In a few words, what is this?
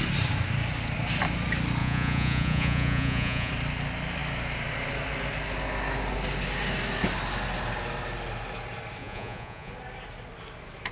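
car door handle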